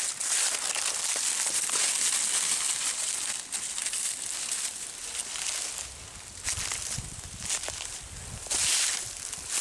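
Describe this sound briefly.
Dry leaves, twigs and undergrowth rustling and crunching under the paws and muzzles of two golden retrievers foraging, and under the steps of a walker, in an irregular run of crackles and crunches.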